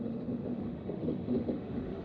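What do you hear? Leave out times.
Passenger coaches of a departing Indian Railways express rolling past, a steady rumble of wheels on rails with scattered clicks and clunks from the rail joints.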